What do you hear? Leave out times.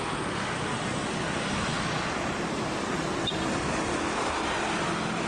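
Twin Pratt & Whitney PT6A turboprop engines of a Beechcraft King Air 350i running steadily at taxi power, a continuous propeller and turbine drone.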